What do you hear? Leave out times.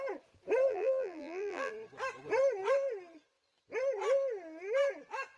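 Hunting dogs bawling at a burrow in repeated wavering, howl-like bays, in bouts broken by short pauses. The hunters take the dogs' bawling at the hole as the sign that a lappe (paca) is holed up inside.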